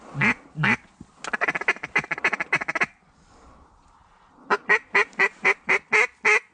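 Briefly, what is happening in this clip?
Mallard duck calls blown by hand.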